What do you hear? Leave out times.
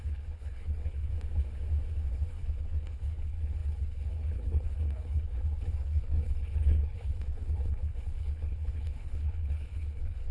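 Low, unsteady rumble of a Jeep driving along a rough dirt trail, picked up by a camera mounted on its hood.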